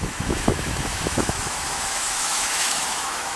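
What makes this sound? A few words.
wind noise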